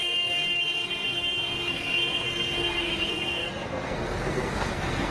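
Busy city road traffic, cars and trucks passing close by, with a steady high-pitched tone over it that stops about four seconds in.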